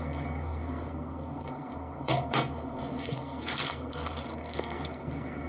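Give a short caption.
Small metal clicks and clinks of a precision screwdriver handle and its steel bits being handled in their case.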